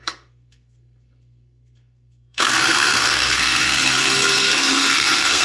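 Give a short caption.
DeWalt DCF840 and Milwaukee M18 Fuel Gen 3 impact drivers hammering together, driving 6-inch lag screws into wood.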